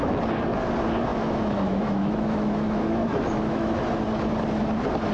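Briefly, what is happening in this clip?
Yamaha GP1800R SVHO jet ski's supercharged four-stroke engine running steadily at cruising speed, with water and wind noise.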